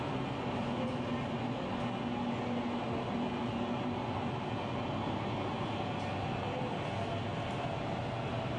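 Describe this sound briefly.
Steady rumble of an underground MRT station platform with a train running nearby behind the platform screen doors.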